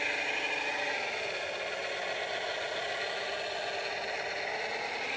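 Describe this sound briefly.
Radio-controlled model Cat wheel loader driving and working its bucket, with a steady whir of small electric motors and gears.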